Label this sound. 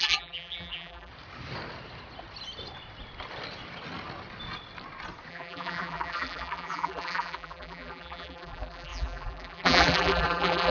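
kayak paddle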